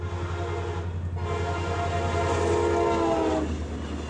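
CSX EMD GP40-2 diesel locomotive sounding its horn for a grade crossing: a short blast, a brief break about a second in, then a long blast whose pitch sags slightly near the end. The horn cuts off as the locomotive rushes past, leaving the noise of the passing train over a steady low rumble.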